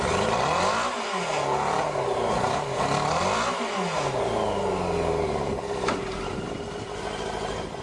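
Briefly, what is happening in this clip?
Yamaha 650 motorcycle engine in a custom dune buggy revving up and down in several swells, its pitch rising and falling, with a steady whine underneath.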